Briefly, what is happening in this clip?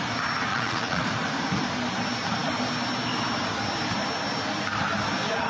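Steady, loud rushing noise with an even, unchanging level, the kind of roar made by air handling or machinery; no separate ball bounces stand out from it.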